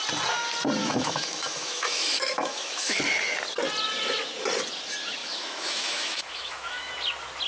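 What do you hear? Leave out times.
Kitchenware clinking and knocking against dishes, an enamel bowl among them.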